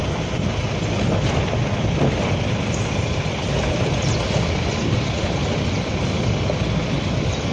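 Safari jeep driving along a gravel forest track: a steady low rumble of engine and tyres on gravel.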